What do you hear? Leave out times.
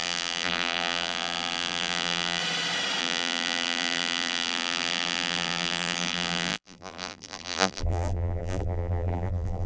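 Electric drill with a hole saw cutting through a van's metal floor.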